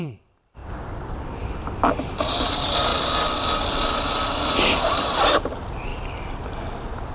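A rasping scrape lasting about three seconds, with a short knock just before it and two near its end, as something is handled close to the ground.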